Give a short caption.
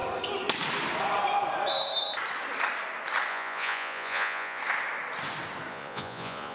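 Indoor volleyball game sounds in a large, echoing sports hall: a ball bouncing on the floor and being struck, many sharp hits throughout, with players' voices calling out.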